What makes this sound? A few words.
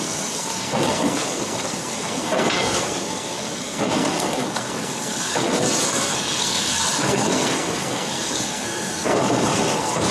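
goods wagons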